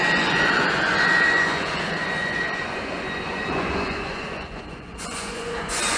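Munich U-Bahn train pulling into the station and braking: wheel and rail noise with a thin high whine, fading as the train slows to a halt. A sudden hiss starts about five and a half seconds in.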